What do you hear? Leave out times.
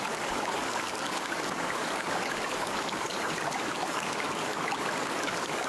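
Steady, unbroken running-water noise like a stream, the masking track of a subliminal audio.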